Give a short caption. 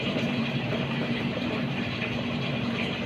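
Pot of goat-feet sinigang broth at a vigorous boil: a steady bubbling, hissing water sound with a faint low hum beneath.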